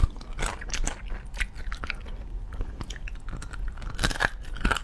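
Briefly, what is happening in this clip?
Close-miked eating of cooked shellfish: shells cracked and peeled apart by hand, with wet chewing and a string of sharp crunches and snaps.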